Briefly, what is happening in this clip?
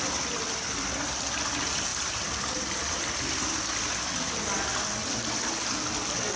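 Water trickling and bubbling steadily in a glass vessel, with faint voices murmuring behind it.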